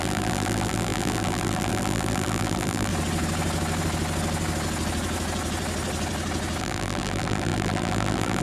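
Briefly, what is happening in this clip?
Band sawmill running and sawing through a large log: a loud, steady machine drone with a thin high whine that holds throughout.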